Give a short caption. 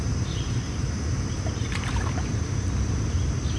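Steady low outdoor rumble with a thin, steady high hum above it and a few faint clicks.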